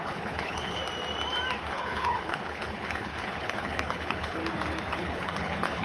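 A football crowd applauding, with sharp hand claps close by standing out over the wider clapping of the stand. A high call cuts through about half a second in.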